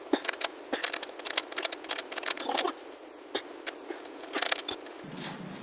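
Metal hand tools clicking and rattling on a motorcycle's rear axle as the loosened 34 mm axle nut is worked off with a trail-kit wrench, followed by a few separate clinks as tools are set down on concrete, the sharpest about five seconds in.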